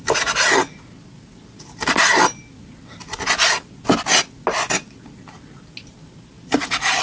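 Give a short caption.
Stainless steel cleaver chopping raw squid on a bamboo cutting board.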